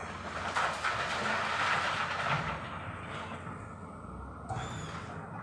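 Hydraulic excavator's diesel engine running steadily while it loads a dump truck. About half a second in, a loud rush of dumped river rock and gravel lasts around two seconds, and a shorter noise follows about four and a half seconds in.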